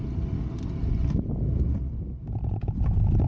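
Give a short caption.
Wind buffeting the microphone of a bike-mounted camera while cycling, with tyre and road noise.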